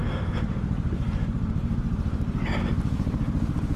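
A KTM adventure motorcycle's engine idling steadily with an even low pulse. A short hiss comes through about two and a half seconds in.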